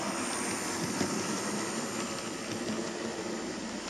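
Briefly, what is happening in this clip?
Small electric motor of a model railway shunter locomotive whirring steadily as it runs along the track, with the wheels rattling on the rails.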